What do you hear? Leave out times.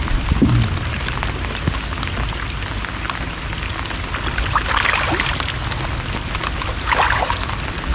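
Steady rain falling on the lake and pattering on a rain jacket, with many scattered sharp drop ticks over a low rumble.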